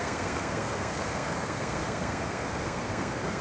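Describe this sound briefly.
Waterfall cascading over rock ledges: a steady, even rush of water.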